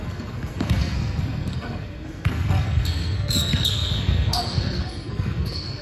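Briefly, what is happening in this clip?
Basketball bouncing on a hardwood gym floor in a large echoing hall.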